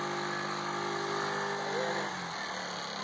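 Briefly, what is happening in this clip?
Small 50cc youth ATV engine held at high revs in a stationary burnout, its chained-down rear tire spinning on wet ground: the rev-limiter burnout.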